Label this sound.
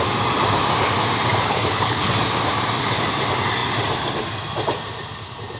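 train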